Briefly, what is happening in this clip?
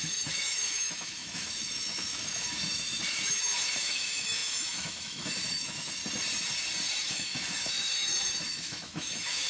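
Red open-top hopper cars of an RJ Corman freight train rolling past. The wheels rumble steadily on the rail, with a high-pitched, wavering squeal from the wheels throughout.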